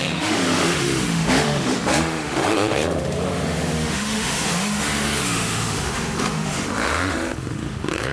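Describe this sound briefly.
Imitation dirt-bike engine revving, rising and falling in pitch over and over, made to go with a toy motocross bike pushed through loose dirt. Light scraping of dirt under the toy's wheels.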